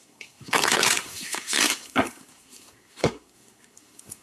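A deck of tarot cards being shuffled in the hands, in several short bursts, then one sharp tap a little after three seconds in as the deck meets the table.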